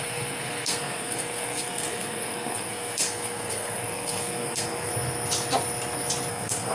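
Scattered sharp clicks, about seven spread unevenly with one louder click near the middle, from hands working through a truck's engine-bay wiring harness, over a faint steady hum.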